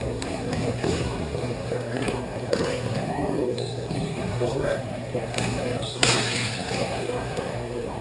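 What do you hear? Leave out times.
Hockey game play heard from behind the net: scattered knocks and clacks of sticks and puck, with faint calls from players and a steady low hum underneath.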